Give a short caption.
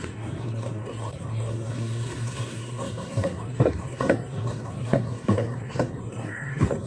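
Rice vermicelli being stir-fried in a non-stick wok, a wooden spatula tossing and scraping the noodles over a steady frying hiss.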